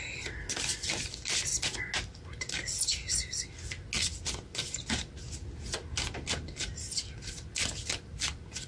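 Oracle cards being shuffled by hand: a quiet, irregular run of light card clicks and slaps.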